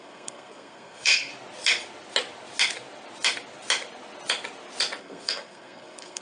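Kitchen knife cutting through a raw vegetable held in the hand: about ten crisp cutting clicks, roughly two a second, the first the loudest.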